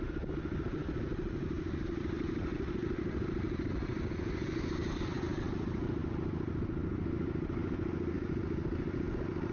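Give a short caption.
Honda Shadow 750 ACE's V-twin engine running steadily while cruising down a town street.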